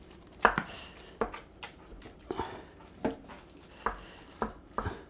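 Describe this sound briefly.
Wooden spoon breaking up raw ground turkey in a slow-cooker pot: irregular knocks of the spoon against the pot, about ten in all, with short scraping between them.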